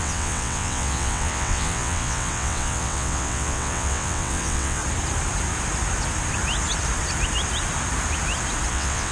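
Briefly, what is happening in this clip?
Outdoor ambience on a golf course: a steady, uneven low rumble of wind on the microphone.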